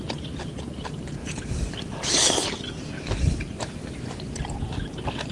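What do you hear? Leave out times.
Close-up eating sounds: a man chewing a Khmer rice crepe (banh chheav) with fresh greens, with many wet mouth clicks and smacks.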